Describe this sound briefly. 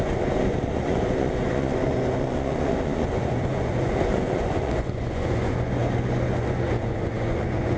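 Suzuki Hayabusa's inline-four engine running at highway speed, its pitch climbing slowly several times as the bike gathers speed, over a steady rush of wind noise.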